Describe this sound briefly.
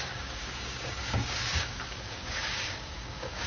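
Besan-battered potato chops (aloo chop) frying in hot oil in a pan: sizzling.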